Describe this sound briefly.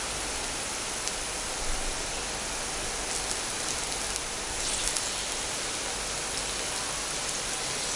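Steady hiss of takoyaki batter frying in the non-stick pan of a gas takoyaki machine over its lit burner.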